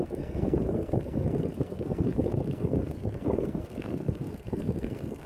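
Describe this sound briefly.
Wind buffeting the microphone of a camera mounted on a moving recumbent cycle, an uneven, fluctuating low rumble.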